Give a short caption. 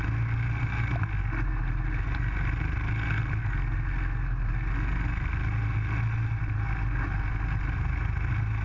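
Single-cylinder Briggs & Stratton engine of a Baja SAE off-road buggy running steadily at high revs while the car drives, heard close up from the car itself.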